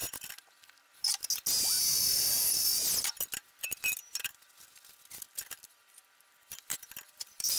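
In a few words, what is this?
MIG welder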